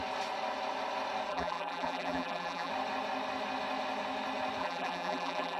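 ESU LocSound decoder in an HO scale Rapido GP38-2 model locomotive playing its diesel engine sound, the 16-cylinder EMD 645 prime mover, running steadily through the model's small speaker.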